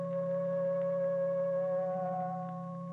Hynningen - Hynningen - by Werner Nekes, Soundtrack Anthony Moore 1973
Fragment aus dem Soundtrack von Hynningen, 1973, einem Film von Werner Nekes, Musik von Anthony Moore.
Hynningen ist Teil von Diwan, fünf eigenständigen Filmen über Landschaft, einsame Häuser und ihre Bewohner.
Aus einer E-mail von W.Nekes:
"Also Hynningen ist der Name des
Hauses (alte Schreibweise Honungstakan = Honigdach übersetzt). Viele
allein liegende Häuser und Gehöfte tragen einen eigenen Namen, in der
Nähe sind mehrere Häuser zusammengefaßt unter dem Namen Tegen. Tegen
wird unter Sillerud erkannt und insgesamt gehört es postalisch zur
Gemeinde 67200 Årjäng, nah der Norwegischen Grenze auf der Höhe Karlstad-Oslo. beste Grüße Werner"